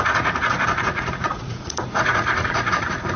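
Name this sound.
scratch-off ticket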